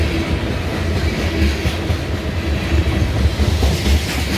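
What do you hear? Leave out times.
A train rolling past close by: a steady loud rumble of wheels on rail, with repeated clacks as the wheels cross rail joints.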